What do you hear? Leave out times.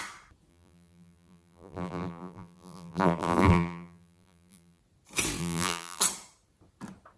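Scissors snipping open liquid-filled rubber balloons and the coloured slime mix squeezed out into a glass bowl. The sound is a string of separate bursts of rubbing and squishing, some ending in a sharp snip, with short pauses between them.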